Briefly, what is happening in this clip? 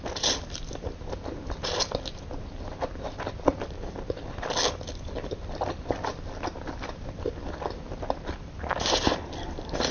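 Close-miked eating of spicy fried noodles with chopsticks: about seven short, hissy slurps as strands are drawn into the mouth.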